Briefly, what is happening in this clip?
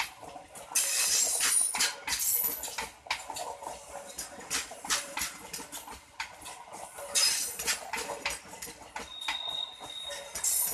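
Passenger train coaches rolling past close by, their wheels clattering in an irregular run of clacks over the rail joints. Brief high squeals from the wheels cut in a couple of times.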